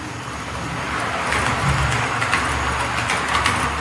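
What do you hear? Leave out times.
HO-scale model trains running on the layout's track.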